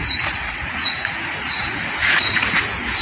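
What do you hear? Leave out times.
A cricket chirping steadily.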